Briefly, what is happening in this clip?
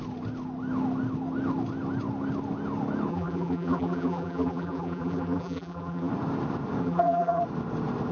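Police car siren on a patrol car in pursuit, heard from inside the car.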